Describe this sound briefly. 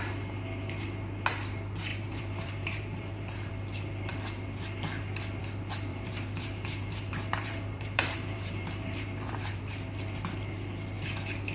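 Fork mashing ripe banana in a stainless steel bowl: irregular scraping and clicking of metal on metal, with a few louder knocks against the bowl. A steady low hum runs underneath.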